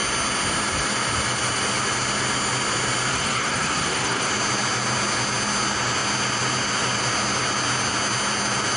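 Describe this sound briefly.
Electric heat gun running steadily, blowing hot air onto a solder seal wire connector to melt its solder ring and shrink the tubing: an even rush of air with a low motor hum.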